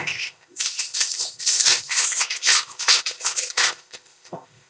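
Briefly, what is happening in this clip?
Hockey card packs being torn open by hand: quick, irregular bursts of crinkling and ripping wrappers, with sharp clicks and rustles as the card stacks are handled.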